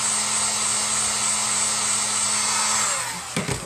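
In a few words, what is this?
heat gun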